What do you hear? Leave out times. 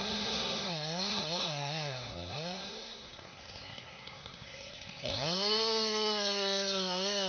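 Two-stroke chainsaw running at high revs as it cuts into a felled tree trunk.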